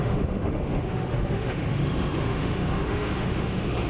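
Steady rumble of a moving vehicle: engine and road noise heard from on board, with no distinct knocks or changes.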